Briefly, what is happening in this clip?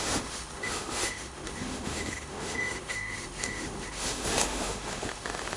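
XP Deus metal detector giving short, faint beeps on one high tone, on and off, over rustling and crackling with a few sharp clicks.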